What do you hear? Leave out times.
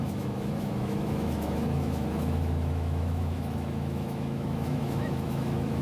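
VW Beetle off-road cars' air-cooled flat-four engines running while driving over desert dirt, with wind and road noise.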